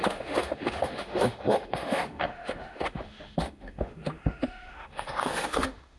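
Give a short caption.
Plastic spreader mixing Bondo body filler on a sheet of cardboard.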